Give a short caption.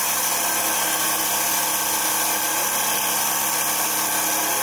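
A power tool running steadily on metal during a truck rear-axle repair.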